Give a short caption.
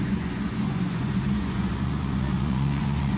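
Ride-on floor scrubber machines running steadily on marble paving: a constant low motor hum under an even hiss.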